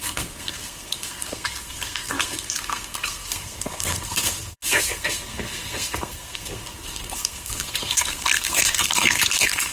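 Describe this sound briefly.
A Samoyed chewing a piece of beef steak, picked up close.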